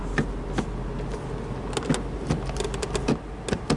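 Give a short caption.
Automatic gear selector of a 2018 Volkswagen Beetle being moved through its positions: a string of irregular sharp clicks over a steady low hum.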